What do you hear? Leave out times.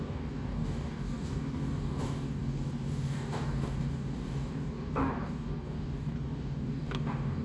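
Steady low hum of background noise, with a few faint clicks and taps.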